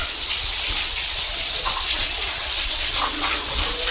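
Steady hiss of running or splashing water, with a single knock just at the start.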